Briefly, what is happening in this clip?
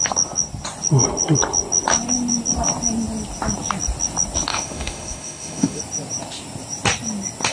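Insect chirping.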